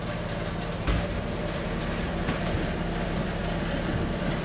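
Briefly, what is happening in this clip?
Steady drone of an idling engine, heard inside an empty metal truck cargo box.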